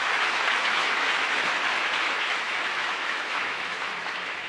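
Audience applauding: many hands clapping in a dense, steady patter that eases off slightly near the end.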